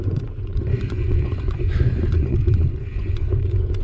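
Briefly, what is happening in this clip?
A mountain bike being ridden down a dirt singletrack: a steady low rumble of wind and tyres on the dirt, with frequent sharp clicks and rattles from the bike over the bumps.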